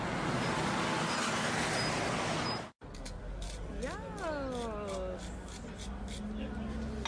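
Loud street traffic with wind rushing on the microphone, cut off abruptly. Then, over café hum, a voice gives one long falling exclamation while a pepper mill is twisted over a dish, giving a run of crisp clicks.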